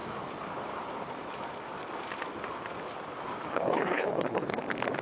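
Wind rushing over the microphone while riding along on a bicycle. About three seconds in it gets louder, with a run of quick irregular clicks or rattles.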